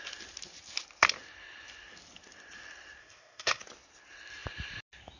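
Mostly quiet, with several faint clicks and knocks from rock samples being handled in gloved hands, and a brief dead-silent drop near the end.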